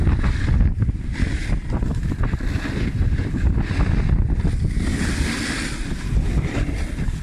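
Wind buffeting the phone's microphone as a skier runs downhill, a loud, steady rumble, with skis hissing over the snow, most clearly about five seconds in.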